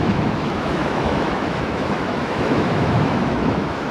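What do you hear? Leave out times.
Sea waves washing against the rocks below, with wind buffeting the microphone.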